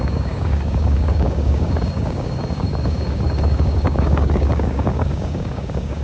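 Wind buffeting the microphone on the open deck of a fishing boat under way, over a steady low rumble from the boat. The buffeting swells and eases, with a dip a little before the end.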